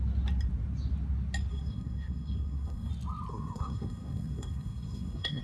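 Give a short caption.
Metal spoon and ceramic bowls clinking.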